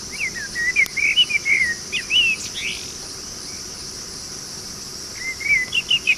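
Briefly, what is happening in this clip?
A steady high-pitched drone of insects.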